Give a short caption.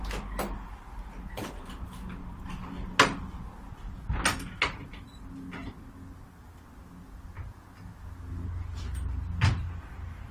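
Wooden garden gate being swung open and shut against its new post, with its ring-handled latch worked. It gives irregular wooden knocks and clacks.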